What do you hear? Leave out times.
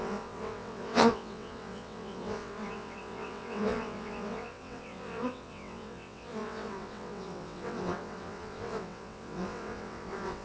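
Honeybees buzzing at the hive entrance as foragers fly in and out.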